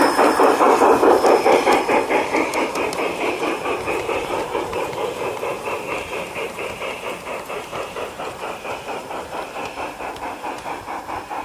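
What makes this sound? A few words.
model steam locomotive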